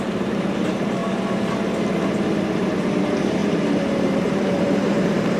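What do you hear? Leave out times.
Heavy farm diesel engines of tractors and wheel loaders running steadily under load while moving and tipping chopped maize.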